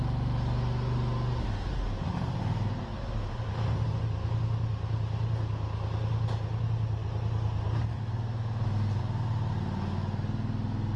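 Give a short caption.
ATV engine running while the four-wheeler plows snow with a front blade.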